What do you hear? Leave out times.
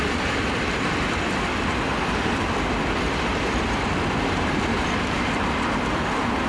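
Freight train of container wagons rolling away across the yard tracks, a steady even rumble and hiss without distinct wheel clicks.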